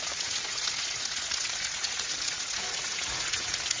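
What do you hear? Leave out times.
Heavy rain falling steadily, a dense even patter, with water dripping off the eaves of a timber roof covered in plastic sheeting.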